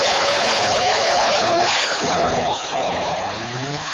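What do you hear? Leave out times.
Ryobi 18-inch two-stroke gas chainsaw engine running just after being pull-started.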